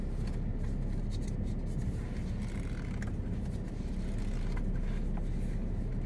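Steady low outdoor rumble with faint, scattered ticks and scrapes.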